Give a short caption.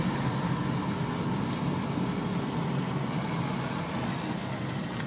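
Steady running noise of a car driving in slow traffic, heard from inside the cabin.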